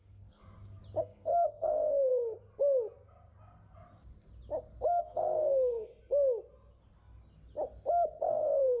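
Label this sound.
dove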